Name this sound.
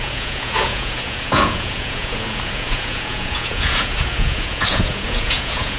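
bolts and tools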